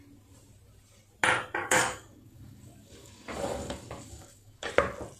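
A metal ladle and a wooden spatula knock against a pressure cooker a few times as a ghee tempering is emptied in. Then the spatula scrapes and stirs through the cooked rice and moong dal, with one more sharp knock near the end.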